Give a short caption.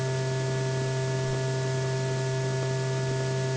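Steady electrical hum with a faint hiss underneath, unchanging throughout, with no handling or tool sounds.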